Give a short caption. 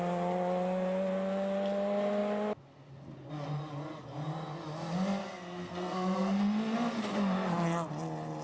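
Škoda Favorit rally car's four-cylinder engine driven hard, its note rising under acceleration and dropping at each gear change, over several edited passes with sudden cuts between them.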